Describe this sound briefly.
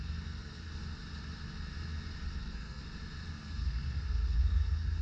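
2004 DAF LF55.220 tipper truck's six-cylinder diesel engine running at idle with a steady low rumble while its hydraulic tipping gear raises the dump body.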